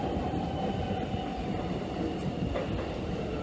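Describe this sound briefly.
X'Trapolis electric suburban train running along the platform, its steady rumble topped by an electric motor whine that slowly falls in pitch as the train slows to stop at the station.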